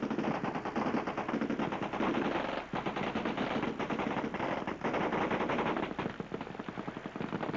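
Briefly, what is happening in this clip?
Several machine guns firing together in long, overlapping automatic bursts, an almost unbroken rattle of shots with a few short lulls.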